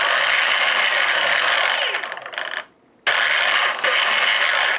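The geared electric drive motors of an RC model warship are run up on the throttle, turning the prop shafts through spur gears. The result is a loud motor-and-gear whirr. It cuts off just under three seconds in and starts again half a second later.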